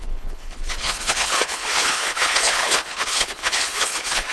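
A cloth rag rubbed quickly back and forth over the metal surface of a milling machine, starting about half a second in: degreasing the face before the feed gearbox is refitted.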